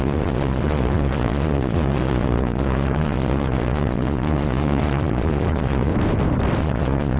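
JH Aircraft Corsair ultralight's engine and propeller running while taxiing, heard with heavy wind rush on a wing-mounted camera. A rapid, regular ticking comes through more clearly in the second half.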